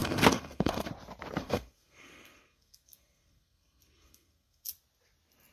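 Hands handling small hardware and packaging: crinkling and rustling with quick clicks for about two seconds, then near quiet with a few faint ticks and one sharp click near the end.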